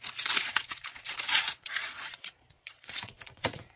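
Plastic packaging crinkling and rustling in irregular bursts as a heavy-duty phone case is unwrapped, with a short pause past the middle and two sharper crackles near the end.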